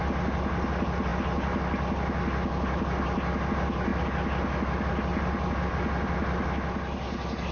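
Class 42 Warship diesel-hydraulic locomotive's Maybach diesel engine running loud and steady with a fast beat, heard from inside the cab. This is the revived engine, described as in an awful state with a serious knock.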